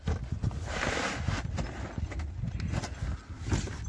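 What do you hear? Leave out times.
Shards of broken ceramic crockery and glass clinking, scraping and clattering as they are moved about by hand in a dumpster, in irregular bursts with short pauses.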